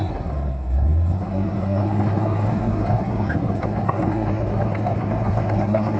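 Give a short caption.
Komatsu D51PX crawler dozer's diesel engine running steadily.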